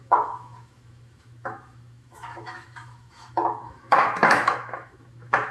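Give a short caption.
A kitchen knife chopping through raw carrots onto a cutting board: about eight sharp, irregularly spaced chops, each with a brief ring. A steady low hum runs underneath.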